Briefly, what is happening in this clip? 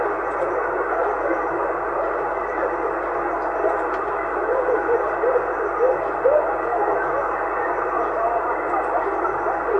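Yaesu FT-450 transceiver's speaker hissing with receiver noise on 27.625 MHz upper sideband, the hiss held to a narrow voice band.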